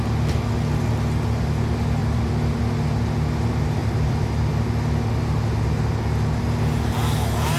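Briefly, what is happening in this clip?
A steady engine drone throughout.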